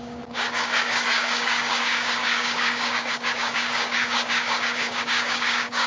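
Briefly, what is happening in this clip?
Sanding block rubbed by hand back and forth over the face of a round wooden chopping block in quick, rhythmic strokes.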